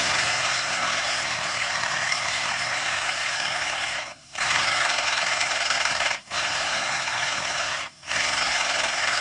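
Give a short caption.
Mamod SL3 16mm-scale model locomotive's oscillating cylinders running fast on compressed air with the wheels spinning freely, a rapid hissing chuff.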